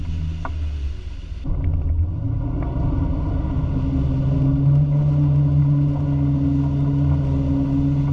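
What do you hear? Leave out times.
Wake-surf boat's inboard engine running steadily under way, with the rush of its wake water.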